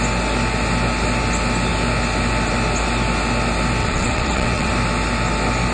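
Steady background hum and hiss with an even, unchanging level, and a faint short high chirp now and then.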